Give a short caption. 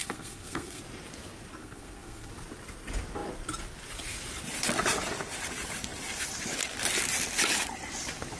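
Styrofoam takeaway clamshell boxes being handled and stacked, their lids pressed shut: irregular bursts of rustling and scraping with a few sharp clicks.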